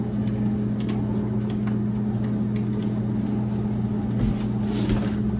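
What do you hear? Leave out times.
Water running from a kitchen sink tap as hands are rinsed under it, with small clicks and splashes, over a steady low hum.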